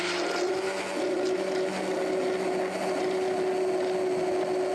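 Electric hand blender running steadily with its shaft down in a glass of milk, at an even motor pitch, blending the cream into the milk.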